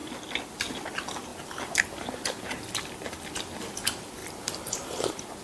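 People chewing dumplings: faint wet mouth smacks and chewing with scattered short clicks.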